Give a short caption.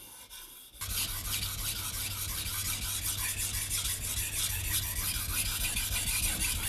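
Kitchen knife being sharpened on the 2000-grit side of a wet 2000/5000 combination whetstone, the blade rasping across the stone.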